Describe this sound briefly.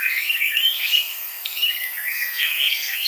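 Many small birds chirping and trilling in quick, overlapping calls, mixed with the rustle and crunch of bamboo leaves as a giant panda eats.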